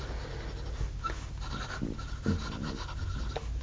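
18K gold medium nib of a Cross Townsend fountain pen scratching faintly across notebook paper as words are handwritten, in short separate strokes.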